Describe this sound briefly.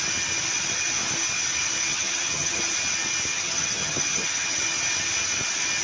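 Hilti rig-mounted diamond core drill running steadily as its core bit cuts down into a wet concrete floor, a loud high-pitched motor whine with a lower hum coming and going beneath it.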